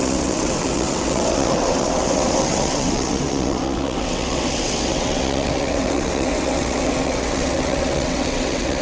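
Samrat tractor-driven thresher running steadily, the tractor engine and threshing drum making a continuous, even machine noise.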